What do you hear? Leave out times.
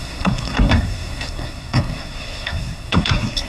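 Aluminium legs clanking and knocking against a metal camp kitchen unit as they are fitted and the unit is set down on pavement.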